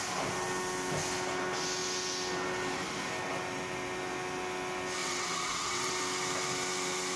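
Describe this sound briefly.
CNC profile machining center milling an aluminium extrusion: the spindle and cutter run steadily with many held tones over a hiss.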